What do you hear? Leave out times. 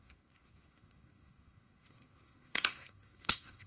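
Glossy slime being pulled out of a plastic container and squeezed by hand: sticky clicking, crackling and squelching.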